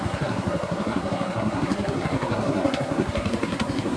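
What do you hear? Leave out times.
Small gasoline engine of a ride-on backyard-railroad train running steadily at an even speed as it hauls a loaded gondola car along the track.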